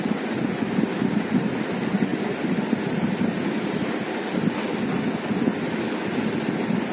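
Steady low rushing noise, like moving air on the microphone, with no distinct events.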